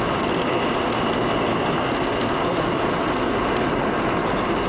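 A car driving through deep floodwater, the water surging and spraying along its side in a steady rushing noise, heard from inside the car.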